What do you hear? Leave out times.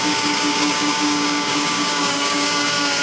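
Countertop blender crushing ice cubes with watermelon and water. The motor spins up with a rising whine, runs at a steady high speed over a grinding, churning noise.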